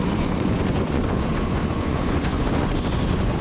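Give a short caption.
Rental go-kart engine running hard under the seat, heard from onboard as the kart is driven at racing speed.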